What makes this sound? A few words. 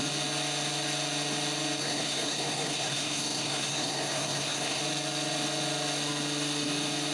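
engraving machine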